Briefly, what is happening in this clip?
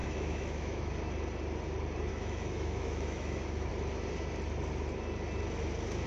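Scania N230UD double-decker bus's five-cylinder diesel engine running with a steady low drone, heard from the upper deck as the bus moves off slowly.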